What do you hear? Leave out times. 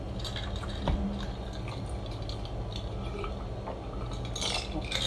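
Sips from a glass mug of iced drink.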